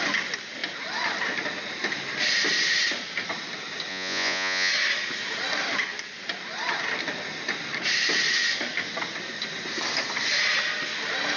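Automatic cardboard-folding packaging machine running, its pneumatic cylinders exhausting air in four loud bursts of hiss about two to three seconds apart, over steady mechanical clicking and short whines of moving parts.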